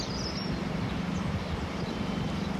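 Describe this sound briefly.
Outdoor ambience of the swollen, fast-flowing River Severn in flood: a steady rush of water and air.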